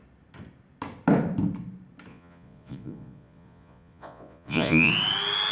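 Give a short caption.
Several clicks and knocks of a plug and cable being handled.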